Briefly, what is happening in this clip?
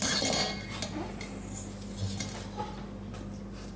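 Metal sieve knocking against a stainless steel mixing bowl while flour and baking powder are sifted.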